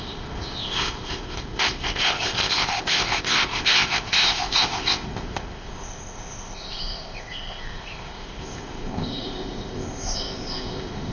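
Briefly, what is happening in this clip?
Birds chirping in the background.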